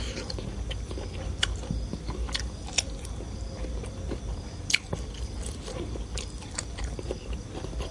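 A person chewing food, with scattered sharp wet clicks and smacks of the mouth.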